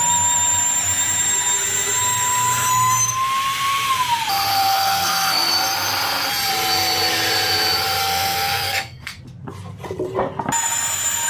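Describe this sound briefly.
Electric trim router cutting grooves in a pine board: a loud steady high whine that drops in pitch as the bit takes the cut, in long passes with short gaps and some knocks between them.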